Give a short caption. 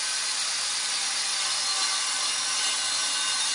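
A handheld corded power tool cutting an opening for an electrical box through a tiled wall.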